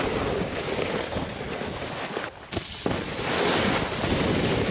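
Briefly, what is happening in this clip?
Wind rushing over the microphone and a snowboard sliding and scraping through slushy spring snow on the move.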